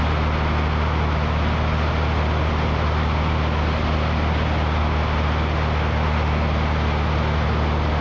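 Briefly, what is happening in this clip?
Steady drone of a small aircraft's engine in flight: an unchanging low hum with a few steady tones under a constant rushing noise.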